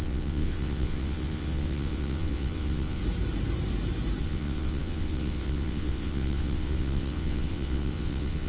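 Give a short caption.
Boeing 737-700 cabin noise heard from a window seat beside the wing and engine on the descent to landing: a steady, loud, deep rumble of the CFM56 engines and rushing air, with faint steady whining tones above it.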